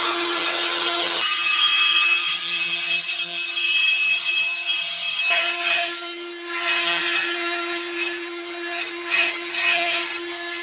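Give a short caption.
DeWalt compact router running at a steady high pitch while cutting walnut plywood door panels, routing hinge-cup holes and semicircular handle cutouts.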